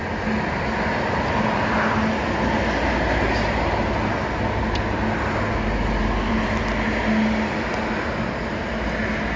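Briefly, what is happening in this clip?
Road traffic on a multi-lane expressway: a steady roar of tyres and engines from passing cars, with a low engine hum coming and going.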